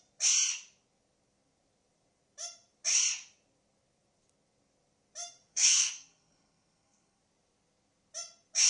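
Alexandrine parakeet giving harsh, crow-like calls, four times, about every three seconds; each call is a short clipped note followed at once by a longer harsh screech.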